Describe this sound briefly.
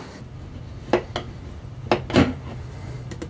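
Steel tyre levers clinking and knocking against an aluminium motorcycle rim at irregular intervals, as a tyre is pried off by hand.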